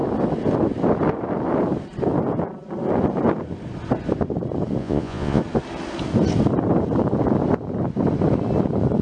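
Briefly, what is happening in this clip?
Loud, uneven rushing noise of a car on the move, heard from inside the cabin: road and engine noise with wind on the microphone.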